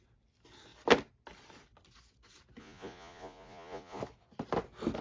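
A cardboard paper-doll box being handled and its lid fitted back on: one sharp knock about a second in, then a string of softer taps and scrapes of cardboard.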